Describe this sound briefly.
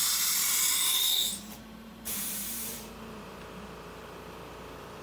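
Automatic tool change on an Anderson 5x10 CNC router.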